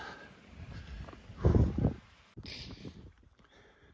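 A hiker's heavy breathing and footsteps while climbing a rocky dirt trail, with one loud exhale a little under two seconds in.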